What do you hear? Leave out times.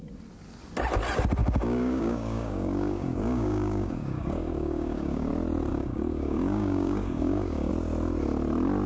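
Dirt bike engine running as the bike is ridden, its pitch rising and falling with the throttle.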